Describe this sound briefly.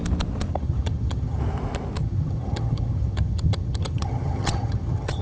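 Sharp metallic clicks of a dirt-fouled Smith & Wesson 638 snub-nose revolver's action being worked by hand as it is dry fired. About a dozen clicks come at uneven intervals.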